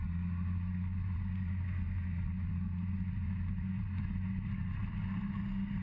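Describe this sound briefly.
Yamaha FZ1 motorcycle's inline-four engine running at steady cruising revs.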